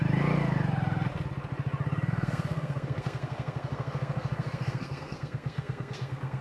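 Motorcycle engine revving briefly at first, then running at a steady, evenly pulsing idle.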